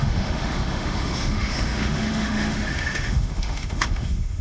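Diesel engine of an old Tata school bus running at low speed as the bus rolls slowly over rough ground and eases off. There is a brief sharp click about four seconds in.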